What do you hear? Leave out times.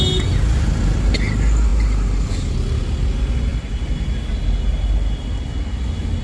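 Busy city road traffic: a steady low rumble of engines.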